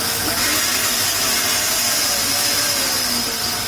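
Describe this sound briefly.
Sawmill saw running through a hardwood log: a steady, loud machine noise with a wavering whine.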